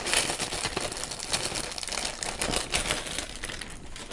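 A plastic zip-top bag crinkling, and handmade polymer clay beads clicking against each other as they are poured out and pushed around by hand in many small irregular clicks.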